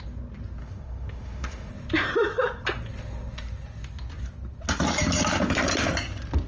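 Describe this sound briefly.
Metal pet food bowls clattering and clinking on the floor beside a door.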